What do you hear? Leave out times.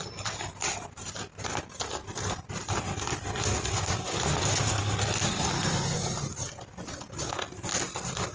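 Paper banknotes being counted by hand: a steady run of quick, crisp flicks and rustles as the 100-peso bills are thumbed through one after another.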